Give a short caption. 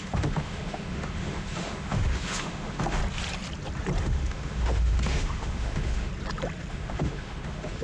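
Choppy water slapping against a bass boat's hull in irregular knocks, over a steady low rumble of wind on the microphone.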